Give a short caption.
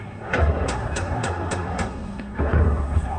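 Tormach CNC lathe changing tools.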